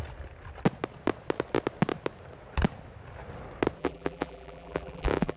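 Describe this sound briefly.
Aerial fireworks display: shells bursting with sharp bangs, some single and some in rapid clusters.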